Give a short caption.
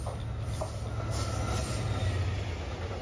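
Amtrak GE P42DC diesel locomotives passing at the head of a passenger train.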